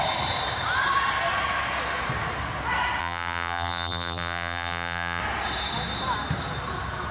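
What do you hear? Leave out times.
Indoor gym during a volleyball match.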